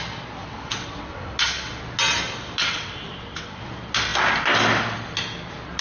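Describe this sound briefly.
Quilt fabric being handled and folded: a run of short rustles and swishes at irregular intervals.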